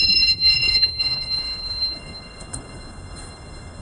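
A bell-like 'bing' cue chime ringing out with several clear high tones and fading away over about three seconds: the quiz's signal to pause and write down an answer.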